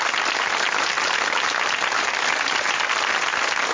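Studio audience applauding: dense, steady clapping from a large crowd.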